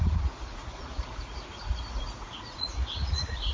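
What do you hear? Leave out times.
Small birds chirping and singing in many short, quick calls.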